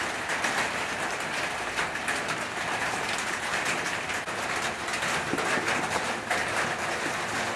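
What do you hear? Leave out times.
Steady rain falling, a dense even hiss pattering on surfaces.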